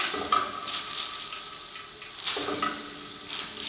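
Clatter of dishes and cutlery: scattered clinks and knocks, with short ringing notes about half a second in and again around two and a half seconds in.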